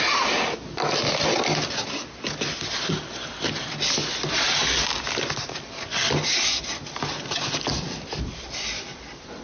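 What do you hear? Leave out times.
Paperboard cake box being opened by hand: its flaps are pulled and folded back, with the cardboard and the wrapping paper inside rustling and crinkling, and a few sharp clicks and snaps.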